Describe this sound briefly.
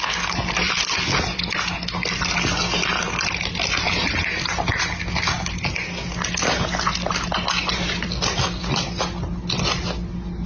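A bully-type dog chewing and biting raw meat fed from a hand, with wet smacking and crunching clicks, over a steady low hum.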